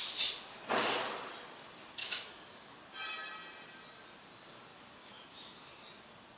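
Berimbau being handled and set down after playing: a sharp click, then a knock with a short low resonance about half a second in. A brief ringing tone follows a couple of seconds later, then only faint movement.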